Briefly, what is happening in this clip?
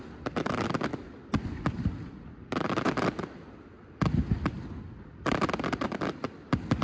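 Fireworks display.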